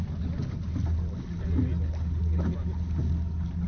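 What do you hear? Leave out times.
Steady low hum of a sailing yacht's inboard engine running, with some wind noise on the microphone.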